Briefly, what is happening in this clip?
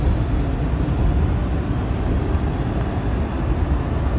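Inside a moving passenger train: a steady low rumble of wheels and running noise.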